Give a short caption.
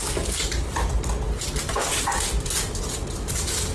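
Clear plastic trading-card pack wrapper crinkling and crackling as it is torn open and pulled off the cards by hand.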